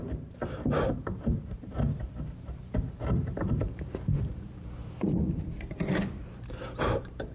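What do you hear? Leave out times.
Wood chisel paring out a hinge mortise in a door edge by hand.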